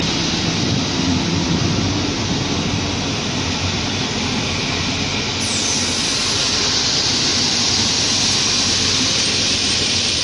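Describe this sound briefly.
Passenger coaches of a PKP Intercity train rolling past along the platform.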